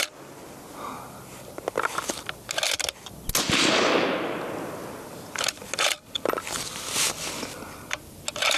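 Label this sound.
rifle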